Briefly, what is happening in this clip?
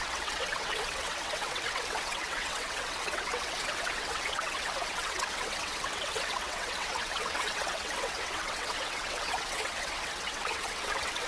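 Calm river water flowing: a steady, even rush of moving water that holds unchanged throughout.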